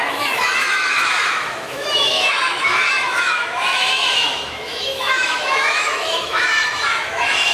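A group of young children singing loudly together in unison, in phrases of a second or two with short breaks between.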